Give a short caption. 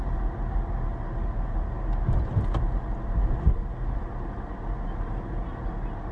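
Car driving slowly, heard from inside the cabin.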